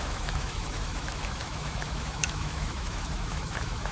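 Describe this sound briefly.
Rain falling as a steady fine hiss with a few sharp drop hits.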